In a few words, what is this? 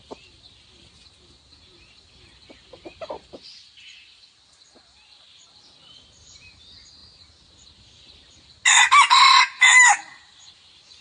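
rooster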